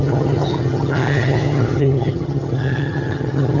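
Steady low hum of aquarium pumps with a fine crackle of bubbles rising through the tank water, and a couple of soft clicks about halfway through.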